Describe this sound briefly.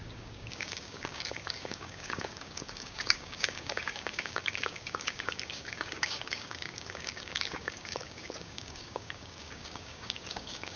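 House cats chewing wet raw rabbit nuggets topped with broth, close up.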